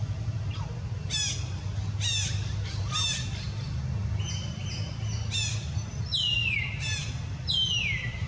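About eight short, high-pitched animal calls, several sliding down in pitch, the last two near the end longer, over a steady low hum.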